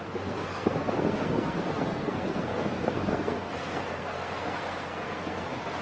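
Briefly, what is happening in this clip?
Wind buffeting the microphone over the rush of lake water from a moving boat, with a boat engine's steady low hum underneath.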